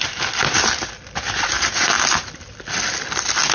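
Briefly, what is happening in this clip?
Plastic bubble wrap crinkling and rustling in irregular bursts as hands handle a wrapped package, with a few sharp clicks.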